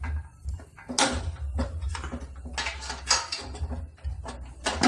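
Clicks, knocks and rattles of plastic and metal parts being handled as the carburettor and fuel-tank unit of a Swingfog SN50 fogging machine is worked loose and lifted off. Two sharp knocks, about a second in and near the end, are the loudest.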